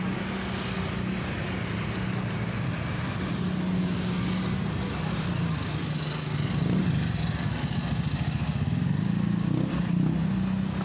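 Motor scooters riding past one after another, their small engines running with a steady low hum that swells as each one comes close.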